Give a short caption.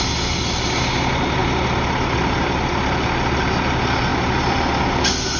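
A 2008 Freightliner M2112 dump truck's 12.8-litre six-cylinder diesel idling.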